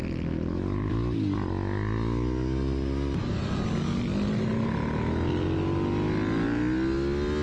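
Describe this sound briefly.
YCF SM 190 Daytona pit bike's single-cylinder four-stroke engine revving hard and shifting up and down through the gears. Its pitch climbs and falls repeatedly.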